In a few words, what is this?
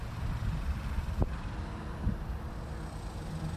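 ambient noise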